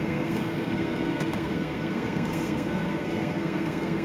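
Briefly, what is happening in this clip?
Steady cabin drone inside a Boeing 737-800 on the ground before takeoff, its CFM56 engines at idle thrust, with a steady low hum tone over the airflow noise.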